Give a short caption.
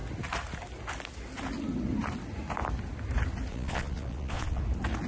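Footsteps through forest undergrowth, with irregular crackles underfoot over a low rumble.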